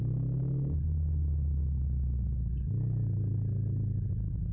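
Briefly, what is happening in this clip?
Yamaha MT-07's 689 cc parallel-twin engine running as the bike is ridden, its note mostly held steady at cruising revs.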